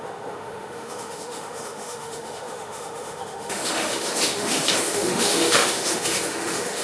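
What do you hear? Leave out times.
Dishes clinking and knocking a few times.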